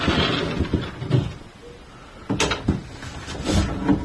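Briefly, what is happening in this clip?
Rustling and scraping of hands and a board being handled inside a wooden cabinet, with a few scattered light knocks.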